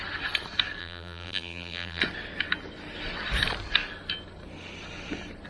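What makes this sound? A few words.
seaside ambience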